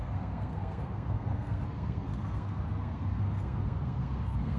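Steady low motor-vehicle rumble with no clear change.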